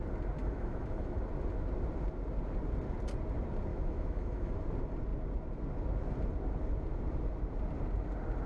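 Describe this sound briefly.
Steady road noise of a Jeep Cherokee XJ at freeway speed on Cooper Discover A/T3 all-terrain tires with about 10,000 miles on them: the tires humming on the pavement, mixed with wind rushing in through a leak in the left door.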